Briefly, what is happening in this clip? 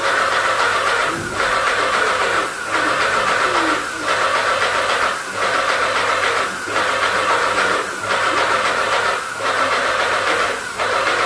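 Paint sprayer hissing steadily while spraying paint.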